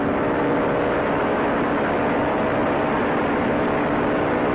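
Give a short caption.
Hovercraft engine and caged propeller running hard, heard from on board.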